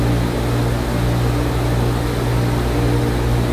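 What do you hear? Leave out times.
A steady low hum with faint hiss above it, unchanging throughout.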